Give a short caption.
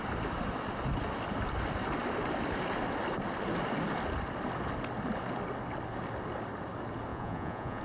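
River water lapping and rippling around a floating inner tube, with wind rumbling on the camera microphone.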